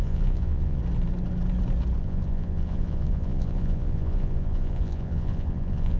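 Vehicle engine and tyre noise heard from inside the cabin while driving up a steep brick-paved road: a steady low drone with an even hum and a few faint ticks.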